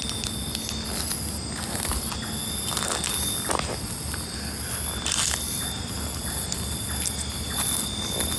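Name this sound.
insects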